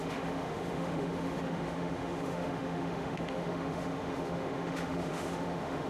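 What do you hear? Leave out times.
A fan or small motor humming steadily.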